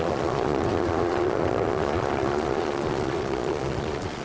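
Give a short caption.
Light rain falling steadily, with traffic hissing past on wet road.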